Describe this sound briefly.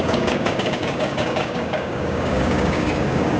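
Case CX370D crawler excavator working.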